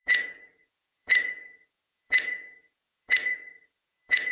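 Quiz countdown timer ticking once a second, five times. Each tick is a sharp click with a brief ring.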